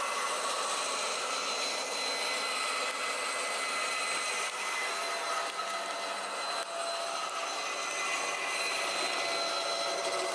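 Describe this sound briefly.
Benchtop band saw running with a new blade while it cuts through a thin strip of wood. The machine sound is steady, with the hiss of the cut.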